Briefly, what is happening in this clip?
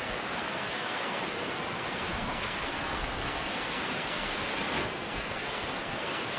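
Steady rush of whitewater on a river running at 1.8 m on the gauge, heard close up from a kayak.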